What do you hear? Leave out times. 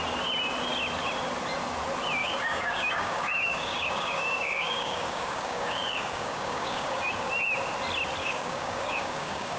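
Birds calling in many short, repeated chirping notes, several birds overlapping, over a faint steady rural background hum.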